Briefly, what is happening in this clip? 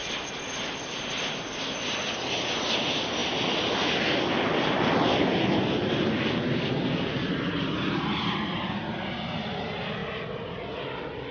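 Cirrus Vision SF50 single-engine jet flying low past.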